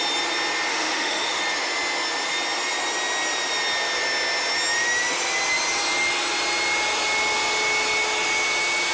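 Portable jobsite table saw running with a steady high whine while ripping a poplar board. The pitch sags slightly as the board is fed into the blade, then rises again about halfway through as the cut finishes.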